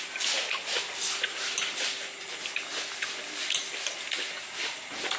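Irregular light clicks and taps of cutlery and dishes being handled at a meal, about two or three a second, over a faint steady hum.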